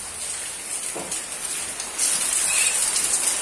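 Heavy rain pouring steadily, heard from inside a house; it grows louder about two seconds in.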